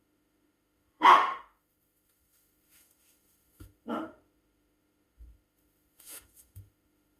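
A pet dog barking twice: one loud bark about a second in and a softer one about four seconds in. She barks whenever she sees her owner eating.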